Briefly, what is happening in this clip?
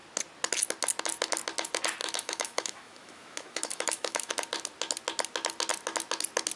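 Spray bottle of gun cleaner pumped rapidly, soaking a cleaning patch: two long runs of quick, evenly spaced spray strokes, with a short break between them.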